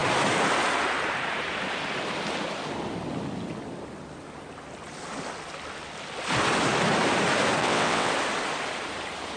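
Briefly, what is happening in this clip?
Ocean surf: waves swelling up and washing out in a steady hiss.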